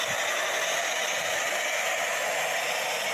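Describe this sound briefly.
00 gauge model train running along outdoor track, a steady rolling noise with a few faint ticks.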